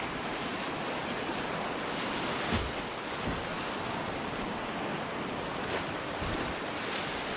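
Whitewater rapids rushing steadily around a kayak running them, with a few short low thumps, the loudest about two and a half and three and a half seconds in.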